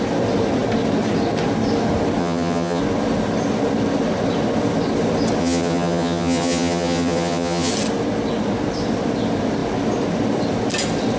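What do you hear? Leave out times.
Steady hum of workshop machinery.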